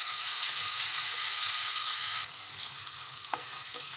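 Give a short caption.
Wet ground masala paste of onion, tomato and ginger-garlic hitting hot oil in a pan and sizzling, being spread and stirred.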